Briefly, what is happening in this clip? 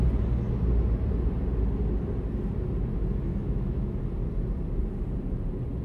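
Steady low rumble of a car's engine and tyres heard inside the cabin while driving in moving highway traffic.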